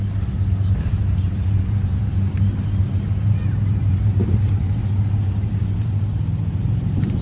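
Steady high-pitched drone of insects, with a low steady hum of a longtail boat engine running at idle underneath.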